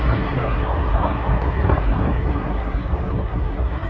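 Wind buffeting the microphone, over the steady distant rumble of a Southwest Boeing 737's jet engines as it rolls down the runway.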